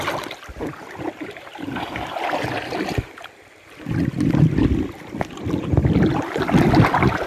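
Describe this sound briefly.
River water sloshing and splashing around a floating inner tube, close to the microphone, in uneven surges with a few louder low thuds.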